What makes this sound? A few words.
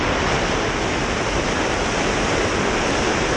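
wind noise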